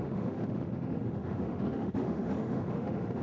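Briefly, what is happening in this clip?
Engines of a field of small race cars running together on the starting grid, a dense steady drone.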